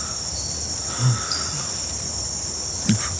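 A steady, high-pitched chorus of crickets, with a few short, low vocal sounds from a man near the middle and the end.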